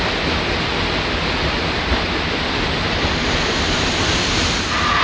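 Waterfall of a torrent running in spate after heavy rain, pouring down a rock face close to the microphone: a loud, steady rush of falling water.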